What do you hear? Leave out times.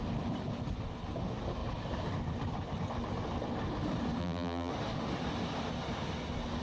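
Suburban electric multiple-unit local train running close alongside on the next track, heard from an open door of a moving passenger coach: steady loud rumble of wheels on rail with clickety-clack.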